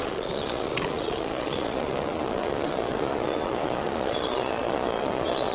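Forest ambience: a steady rushing background noise, with a sharp click near the start and a few faint, short bird chirps in the second half.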